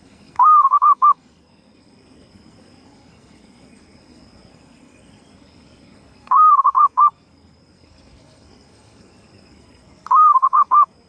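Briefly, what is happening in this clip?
Wild zebra dove (perkutut) cooing.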